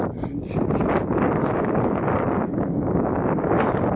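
Wind buffeting the camera's microphone: a steady, loud low rumble without a break.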